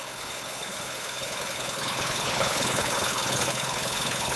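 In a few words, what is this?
air compressor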